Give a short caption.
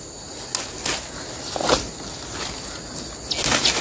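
Fern stems snapped off by hand among rustling leaves: faint, scattered sharp snaps.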